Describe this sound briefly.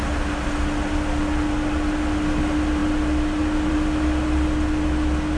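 Yurikamome rubber-tyred automated guideway train running on its elevated track, heard from inside the car.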